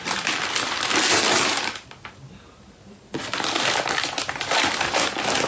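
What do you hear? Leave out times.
Brown paper mailer package crinkling and rustling as it is handled and opened.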